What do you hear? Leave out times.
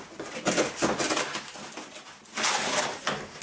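Corrugated cardboard being sawn with the serrated edge of an Extrema Ratio Task C knife and torn apart, making rough rasping and ripping noises.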